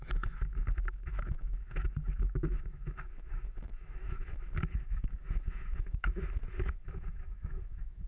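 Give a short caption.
Mountain bike rolling down a loose gravel track, with tyres crunching over stones and frequent sharp rattles and knocks from the bike. Wind rumbles on the helmet-mounted camera's microphone.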